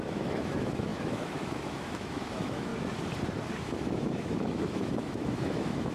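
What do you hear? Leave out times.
Steady rushing of wind buffeting the microphone, mixed with water washing along the hull of a small boat under way.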